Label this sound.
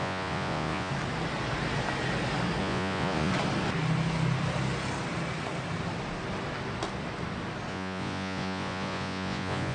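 traffic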